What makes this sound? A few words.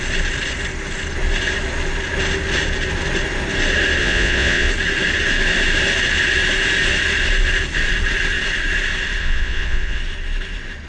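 dirt bike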